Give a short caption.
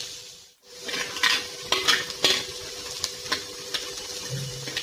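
Chopped onions and green chillies frying in oil in a clay pot, a faint steady sizzle as they cook towards light golden.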